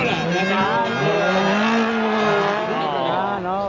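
A rally car's engine revving hard as the car slides through a gravel turn. Its pitch rises and falls in a long sweep, then wavers quickly near the end.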